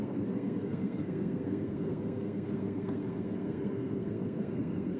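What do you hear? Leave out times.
Cabin noise of a Boeing 737-300 on its landing approach, heard from a window seat beside its CFM56-3 engine: a steady rush of engine and airflow noise with a constant hum, unchanging throughout.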